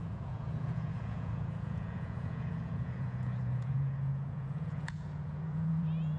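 A single sharp crack of a bat hitting a softball about five seconds in, over a steady low droning hum.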